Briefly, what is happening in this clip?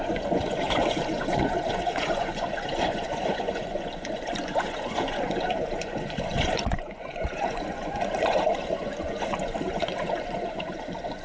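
Muffled, continuous rushing and churning of water in a trout tank, heard from a camera submerged in it, with a few sharp knocks.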